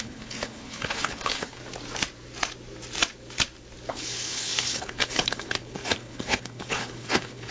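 Mechanical pencil pressed hard on spiral-notebook paper: irregular taps and clicks of the lead point on the page, with a stretch of steady scratchy scribbling about four seconds in.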